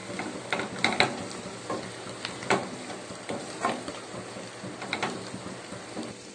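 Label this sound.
frying pan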